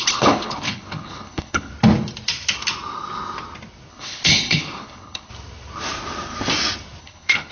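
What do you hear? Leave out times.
A ratcheting torque wrench and socket tightening the rear differential cover bolts, in a cross pattern to their final torque: short bursts of ratchet clicks and metal clinks with pauses in between.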